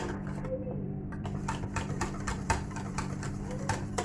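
Wire whisk clicking and scraping against the sides of a stainless steel saucepan while stirring thick pastry cream, working in margarine until it melts. The clicks come quick and irregular, several a second, over a low steady hum.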